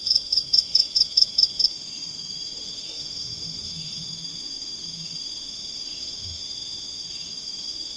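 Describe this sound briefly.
Night forest chorus of insects and frogs.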